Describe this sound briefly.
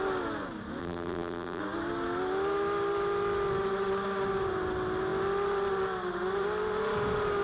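Four Tiger Motors MT1306-10 brushless motors spinning 5x3 two-blade props on a mini quadcopter, heard from on board. It is a steady whine whose pitch dips and climbs again with each throttle change.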